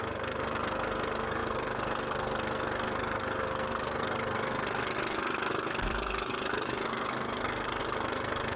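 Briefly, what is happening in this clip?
Engine of a motorized outrigger boat (bangka) running steadily under way, over a constant rush of wind and water.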